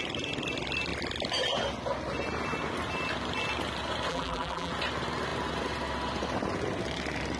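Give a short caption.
Street traffic noise with vehicle horns honking and heavy engines running.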